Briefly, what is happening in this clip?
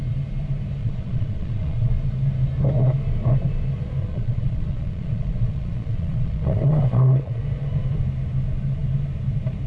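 A car driving on a wet, slushy road, heard from inside the cabin: a steady low rumble of engine and tyre noise, with a few brief clicks and squeaks now and then.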